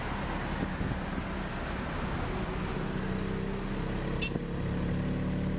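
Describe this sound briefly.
Tuk-tuk's small engine running under way, heard from the open passenger cab.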